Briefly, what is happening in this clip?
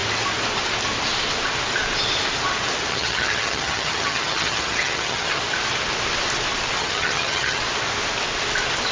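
Steady hiss with a dense, even patter of tiny ticks, like light rain.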